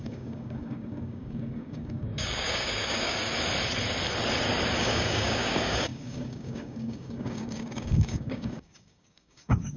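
Molten metal hissing loudly as it is poured into a damp sand mould, starting about two seconds in and cutting off abruptly after about four seconds. A couple of short knocks follow near the end.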